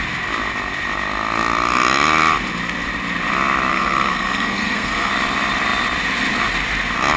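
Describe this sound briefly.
Dirt bike engine running on the trail, revving up and falling back again and again with the throttle.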